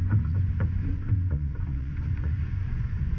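Off-road 4x4 crawling along a rocky dirt trail: a low, steady engine and drivetrain rumble with frequent short knocks and creaks from tyres on stones and the body and suspension working over the bumps.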